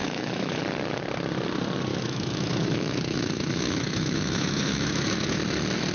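A pack of racing lawn mowers with stock single-cylinder flathead engines running flat out together, a steady engine drone. It dips a little about two seconds in and swells again as the pack comes round.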